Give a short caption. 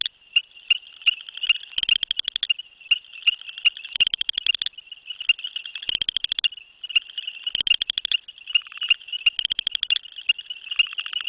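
Southern chorus frog (Pseudacris nigrita) male calling.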